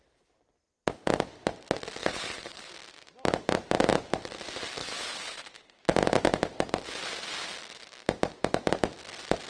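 Lesli Pyro Parade firework cake firing: a short run of quick reports, then three volleys in turn. Each volley opens with rapid sharp bangs and trails off into dense crackling from the bursting stars.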